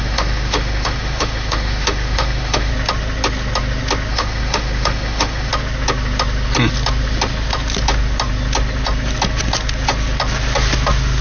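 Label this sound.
car engine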